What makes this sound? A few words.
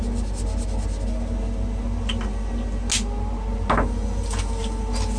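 hair dryer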